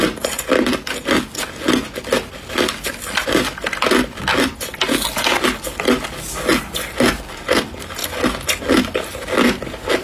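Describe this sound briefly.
Hard ice being chewed close to the microphone.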